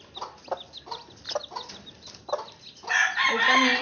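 Native chicks peeping in short, high, falling chirps, about three a second, mixed with low clucks. About three seconds in, a much louder, longer call from an adult chicken starts and is the loudest sound.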